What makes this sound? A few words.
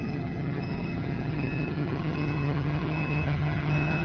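reversing alarm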